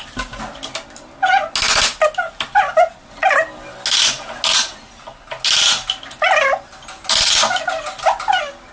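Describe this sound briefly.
Hand wood chisel paring and levering wood out of a mortise in a wooden door's edge: some twenty short, irregular scraping strokes, a few with a squeaky tone.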